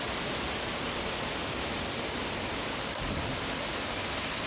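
Steady rush of river water, broken about three seconds in by one sharp splash as a body plunges into a deep pool.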